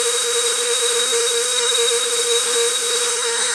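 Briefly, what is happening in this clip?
Dremel rotary tool spinning at 30,000 RPM as a mini-mill spindle, running with a steady whine while the 0.6 mm silver wire in its collet is friction-surfaced onto an aluminium oxide ceramic substrate.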